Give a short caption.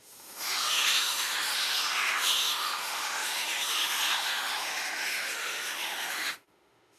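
Aerosol can of expanding spray-foam sealant hissing as foam is dispensed through its straw nozzle.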